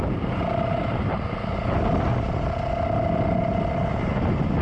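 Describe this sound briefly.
Yamaha dirt bike engine running under way on a dirt trail, its note rising and falling with the throttle. It holds a steady tone for stretches, with a few brief dips where the throttle comes off.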